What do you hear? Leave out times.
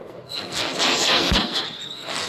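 A 36-shot consumer firework cake firing shot after shot: dozens of sharp bangs in quick succession as the tubes fire and the shells break with reports, with several longer hissing stretches in between.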